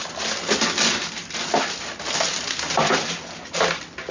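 Clear plastic packaging crinkling and rustling as it is pulled off a new binder, with sharp crackles about a second in and twice more near the end.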